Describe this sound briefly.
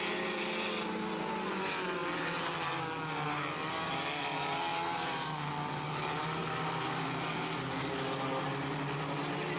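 Several Hornet-class compact race cars with four-cylinder engines running together in a dirt-track heat race. Their engine notes rise and fall as the cars accelerate down the straights and lift for the corners.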